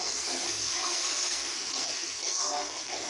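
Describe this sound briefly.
Water poured into a hot pan of curry, sizzling and hissing as it hits the hot oil.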